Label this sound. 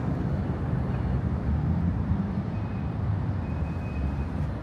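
street traffic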